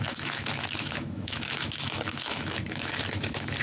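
Foil wrapper of a Pokémon TCG booster pack crinkling as it is handled, with a short pause about a second in.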